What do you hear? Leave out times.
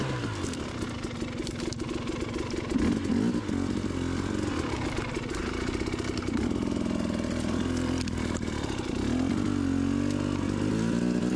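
KTM two-stroke dirt bike engine under load at low trail speed, its revs rising and falling again and again with short throttle blips.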